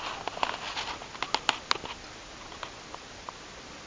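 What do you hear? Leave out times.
Footsteps crunching through dry grass and leaves.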